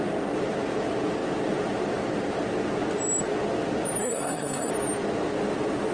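A steady low rumbling hum with no distinct events, with two brief faint high-pitched whistles about halfway through.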